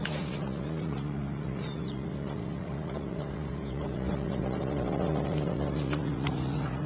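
A steady low machine hum made of several even tones, growing a little louder about halfway through, with a few light clicks.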